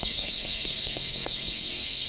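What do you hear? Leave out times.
A steady chorus of chirring insects, with a few faint scattered clicks.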